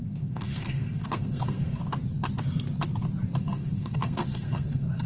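Hand screwdriver driving a screw into the plastic base plate of a Bissell Powerforce Compact vacuum: a run of sharp, irregular clicks, several a second, over a steady low hum.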